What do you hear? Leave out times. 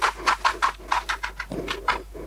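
Kitchen knife chopping fresh basil on a plastic chopping board.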